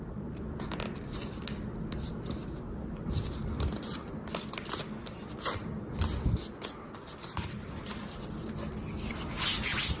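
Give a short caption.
Origami paper being folded and creased by hand: faint, irregular crinkles and rustles of paper.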